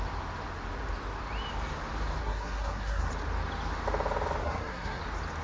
all the mornings of the ... - mar 9 2013 sat
Maribor, Slovenia, 9 March